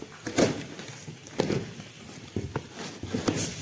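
Large cardboard shipping box being opened by hand: packing tape pulled away and the cardboard flaps pushed open, giving a series of irregular rustles, scrapes and short tearing sounds.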